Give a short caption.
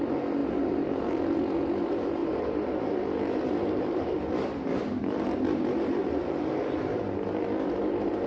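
Motorcycle engine running loud and continuously as it circles the vertical wooden wall of a wall-of-death drum, its pitch wavering slightly as the throttle varies.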